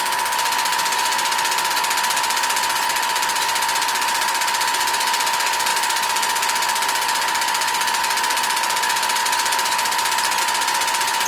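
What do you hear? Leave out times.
Home-movie film projector running, a steady mechanical clatter with a constant whining tone over it.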